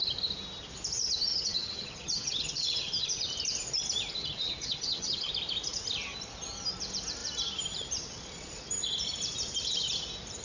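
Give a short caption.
Several songbirds singing at once in a dawn chorus, with many overlapping high chirps and quick trills.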